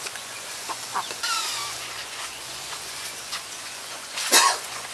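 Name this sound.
rooster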